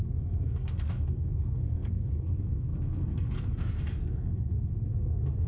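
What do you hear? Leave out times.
Car cabin road noise while driving on an unsealed dirt road: a steady low rumble of tyres and engine.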